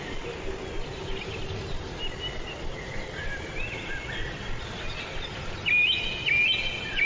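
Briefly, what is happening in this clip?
Small birds chirping and twittering: many short, quick calls and trills keep going without a break.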